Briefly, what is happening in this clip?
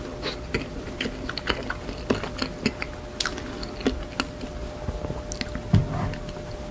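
Close-miked eating of a chocolate ganache layer cake: a metal fork cutting into the soft cake and tapping the wooden board, with chewing and wet mouth clicks. Many short, sharp clicks come at irregular intervals.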